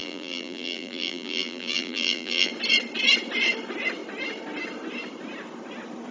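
A peregrine falcon's repeated harsh alarm calls, about three a second, swelling to their loudest about three seconds in and then fading, over a steady low background hum. The calls are the falcon's reaction to an owl at the nest site.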